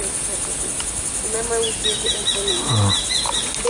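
Steady high-pitched drone of insects, with a rapid, evenly repeated trill of high chirps lasting under two seconds from about halfway through.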